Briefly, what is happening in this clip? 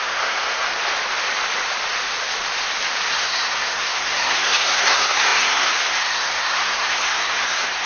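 Sea waves washing ashore.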